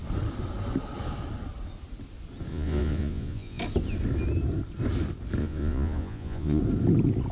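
Wind buffeting the microphone of a camera on a kayak, a low rumbling rush that swells and fades, with a sharp click about three and a half seconds in.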